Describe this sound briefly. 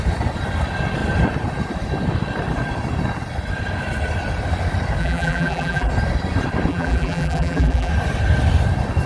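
Freight train of covered grain hopper cars rolling past at close range.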